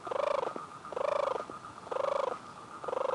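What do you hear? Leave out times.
Animal calls from two different recordings in turn.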